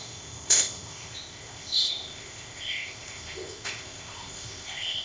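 Outdoor ambience: a few short bird chirps over a low steady background hum, with one sharp click a little under a second in.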